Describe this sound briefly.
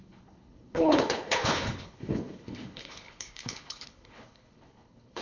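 Sounds of a physical struggle.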